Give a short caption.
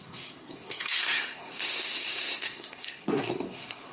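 A faint siren wailing slowly up and down under close handling noise.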